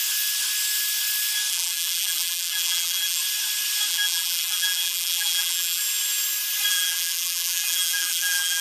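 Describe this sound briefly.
Spindle motor of a homemade CNC router running steadily with a high whine over a hiss, while its pointed engraving bit carves into a wooden plaque, with a faint crackle of the cut.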